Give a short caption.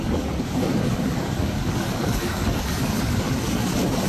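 Wind rumbling on the microphone over choppy surf, with a small boat's outboard motor running steadily.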